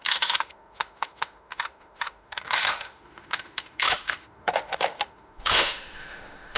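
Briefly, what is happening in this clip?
Mechanical handling noise of an airsoft G3 replica rifle and its hard case: an irregular string of sharp plastic-and-metal clicks and clacks.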